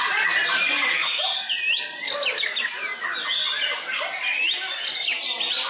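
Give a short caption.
Caged white-rumped shamas (murai batu) singing in competition, several birds over one another: a loud, continuous mix of rising and falling whistles, trills and harsh chattering notes.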